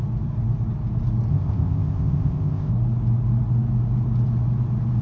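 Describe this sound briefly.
1977 Chevrolet C10's small-block Chevy V8, breathing through new headers and aftermarket mufflers, cruising at a steady speed, heard from inside the cab as a steady low exhaust drone.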